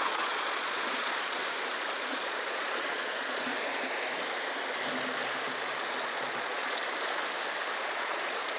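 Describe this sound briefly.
Steady rushing hiss of river water flowing over a shallow run.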